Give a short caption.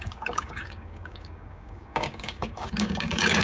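Kitchen glassware sounds: a few sharp taps.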